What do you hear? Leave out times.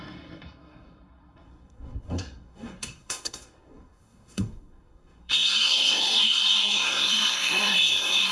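A few light handling clicks.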